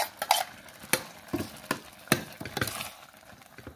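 Steel ladle clinking and scraping against a stainless steel pot as thick ground coconut paste is stirred into a simmering curry, with irregular sharp knocks about every half second.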